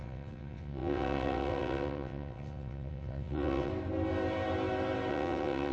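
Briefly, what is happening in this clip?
Air horn of a CSX ES44AH diesel locomotive sounding three long blasts with short breaks between them, the last the longest, over the steady low rumble of the approaching freight train.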